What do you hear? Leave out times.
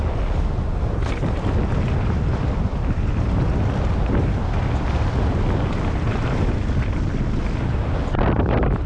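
Wind buffeting a helmet-mounted camera's microphone as a mountain bike runs fast down a dirt trail, with a few short knocks from the bike going over bumps.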